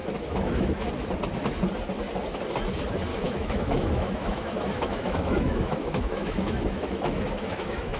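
Train of vintage coaches behind a steam locomotive rolling along jointed track: a steady rumble with irregular clicks as the wheels cross rail joints.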